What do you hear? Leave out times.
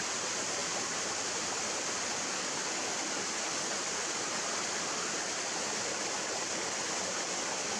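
A shallow mountain stream running over rocks: a steady, even rush of water.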